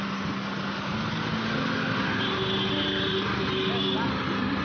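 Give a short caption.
Steady rushing noise of a bicycle ride through street traffic, with a motor vehicle's engine hum running underneath and shifting in pitch.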